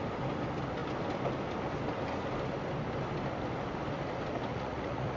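Steady road noise inside a moving car's cabin on a snow-covered road: the tyres running on snow and the engine's low hum, with a few faint light ticks.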